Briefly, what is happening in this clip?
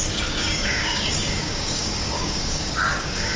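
Crows cawing now and then among other short bird calls, over a steady low background noise.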